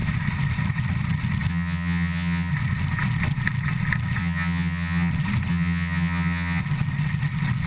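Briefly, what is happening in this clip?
Škoda-built ČSD steam locomotive 475.179's driving wheels and running gear running at about 100 km/h, heard up close as a loud, steady, unbroken rumbling rush.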